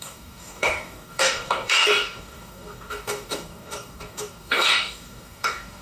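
Light metallic clinks and clicks of a piston ring and small tools against the bare aluminium cylinder block of a Suzuki Samurai 1.3L engine, as the ring is worked into a bore to check its end gap. Several sharp clinks come in quick succession about a second or two in, the loudest near two seconds, then scattered softer ticks and one more clear clink near five seconds.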